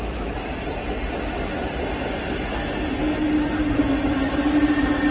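Train in the station: a steady rumble, with a steady whine coming in about three seconds in and growing louder near the end.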